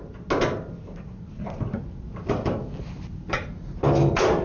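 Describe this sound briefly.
Nut driver and sheet-metal dryer cabinet clattering as the front-panel screws are backed out: a string of separate knocks and scrapes, about six or seven.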